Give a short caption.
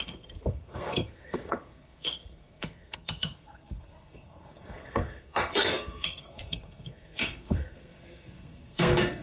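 Scattered clicks and knocks of kitchen things being handled while flour is shaken out onto the countertop.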